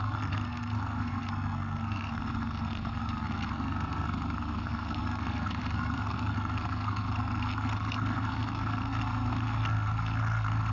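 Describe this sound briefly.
Honda Transalp motorcycle engine running at a steady cruise, heard with loud wind and road noise.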